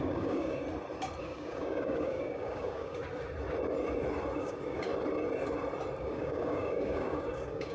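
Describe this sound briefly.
Hand-turned stone quern (jaate) grinding roasted horse gram into flour: a steady grinding rumble of stone rubbing on stone. It swells and eases in a slow rhythm as the upper stone is turned, with a few light clicks.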